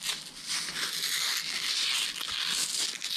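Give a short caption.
Scratchy rustling and crinkling of a neoprene tool strap and rubber inner tube being wrapped and pulled tight around a bicycle frame tube, with scattered small clicks and rubs.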